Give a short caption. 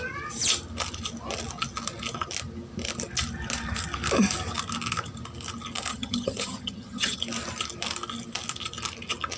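Uncooked rice grains cracking between the teeth as they are chewed.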